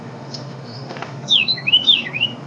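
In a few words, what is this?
songbird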